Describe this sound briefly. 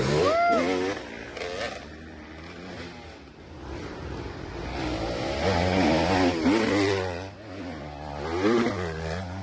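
Off-road dirt bike engines revving in repeated bursts, the pitch rising and falling again and again as bikes climb and pass.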